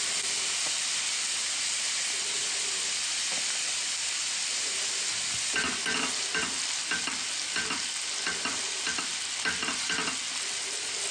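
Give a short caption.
Butter melting in a nonstick frying pan.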